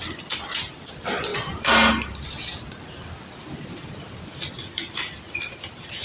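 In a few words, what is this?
scissors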